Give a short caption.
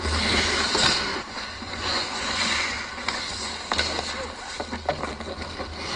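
Hockey skates scraping and carving on rink ice.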